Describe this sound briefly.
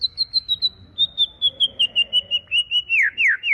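White-rumped shama singing loudly.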